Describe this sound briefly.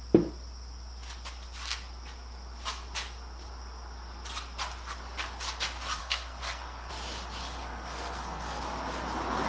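Scattered light clicks and knocks of gloved hands handling a glass jar and small tools on a wooden toolbox lid, over a steady high whine.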